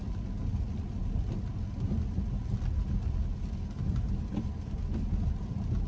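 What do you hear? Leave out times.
A car driving on a wet road, heard from inside the car: steady low road rumble and tyre noise with faint ticks of rain.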